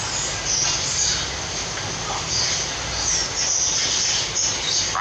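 Steady hiss with faint, high, short chirps of small birds in the background, then near the end one short, loud call from a hill myna.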